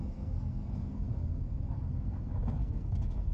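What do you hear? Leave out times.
A truck on the move heard from inside its cab.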